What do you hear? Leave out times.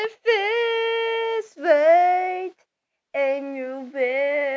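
A high voice singing long held notes with no clear words, each note sliding up or down into pitch, in phrases broken by short silent pauses.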